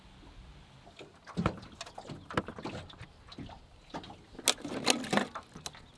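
Hard plastic cooler being opened and the plastic water bottles inside clattering and knocking together as they are rummaged through, in a rapid irregular run of sharp knocks that cuts off suddenly near the end.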